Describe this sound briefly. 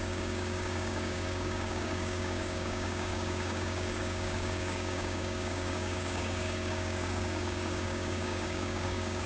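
Steady electrical mains hum, a low drone with several fixed higher tones over a faint hiss, unchanging throughout.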